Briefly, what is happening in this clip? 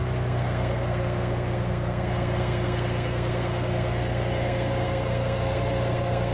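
Mini excavator's diesel engine running steadily at an even speed while its arm holds a suspended load.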